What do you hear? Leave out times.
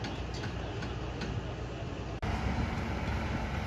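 A heavy diesel engine, that of a self-loading concrete mixer, running steadily with a low, even hum.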